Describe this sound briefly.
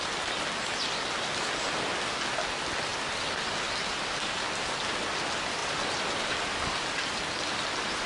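Steady rain falling on a surface, an even hiss with scattered drop ticks.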